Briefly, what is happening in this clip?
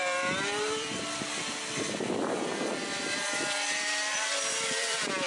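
Electric RC model airplane's brushless motor and propeller whining in flight, the pitch rising and falling as the throttle changes and the plane passes. Wind buffets the microphone in gusts.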